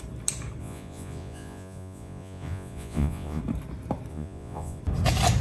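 Scattered light knocks and clicks of kitchen utensils and dishes being handled, with a faint short beep about one and a half seconds in. Over four and a half seconds in, a steady low hum starts together with a sharper click, like a kitchen appliance switching on.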